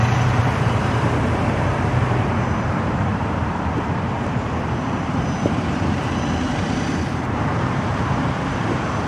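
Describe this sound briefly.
The 2012 Volkswagen Passat TDI's 2-litre turbodiesel four-cylinder idling steadily, heard from behind the car.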